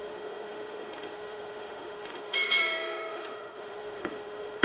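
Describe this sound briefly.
Wooden spatula stirring grated carrot and coconut in a nonstick pan, with scattered taps and knocks against the pan over a steady hum.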